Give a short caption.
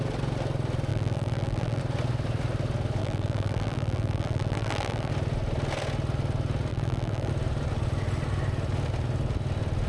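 Steady motor-vehicle street traffic, with motorcycle engines running.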